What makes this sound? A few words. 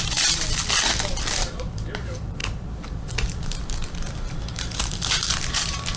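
foil wrapper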